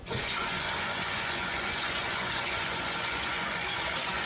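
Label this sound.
faucet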